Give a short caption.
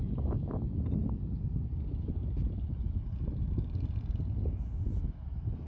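Wind buffeting the microphone.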